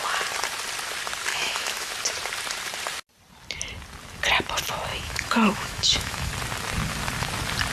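Steady rain ambience that cuts out abruptly for about half a second just after three seconds in, then comes back fuller and deeper.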